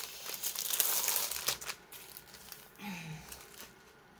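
Plastic packaging crinkling and crackling as a rolled diamond painting canvas in its clear plastic wrap is handled, busiest in the first two seconds and then much quieter.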